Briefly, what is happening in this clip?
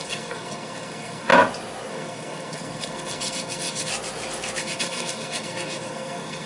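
Raw bluefin tuna collar being handled and scraped on a wooden cutting board: soft, scratchy rubbing, in clusters of fine ticks.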